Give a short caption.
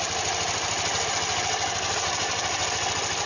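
Yamaha NMAX scooter's single-cylinder engine idling steadily with a rough, rasping rattle ('kemrasak'). The mechanic traces the noise to a worn, loose camshaft bearing.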